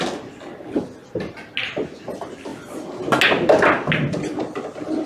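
Pool balls clicking on a pool table: a cue stroke sends the balls knocking against each other and the cushions. The sharp clicks come one by one at first, then bunch into a louder flurry of knocks about three seconds in.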